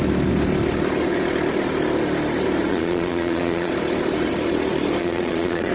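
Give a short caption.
Quad ATV engine running steadily for the whole stretch, its low note weakening and returning a few times.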